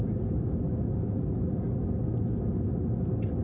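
Airbus A321 cabin noise heard from a window seat over the wing: the steady, deep rumble of the jet engines and rushing airflow.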